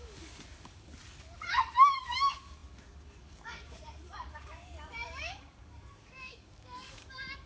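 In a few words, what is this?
children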